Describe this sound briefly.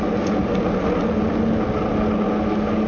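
Mountain bike rolling along a paved path, heard through an action camera riding on the bike: a steady noise of tyres and wind with a constant low hum and a few faint clicks and rattles from the bike.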